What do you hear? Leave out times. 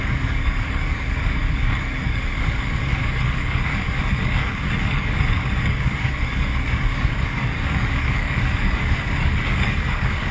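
Wind rush buffeting the microphone of a Honda CBR250R (MC41) riding at a steady cruising speed, with the bike's single-cylinder engine running underneath. It is even and unbroken throughout.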